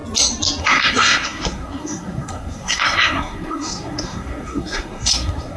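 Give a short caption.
Close-up eating sounds of a cauliflower-crust pizza.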